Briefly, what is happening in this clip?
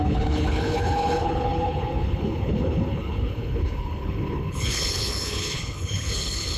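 Metro X'Trapolis electric suburban train pulling away: its traction motor whine climbs in pitch as it gathers speed.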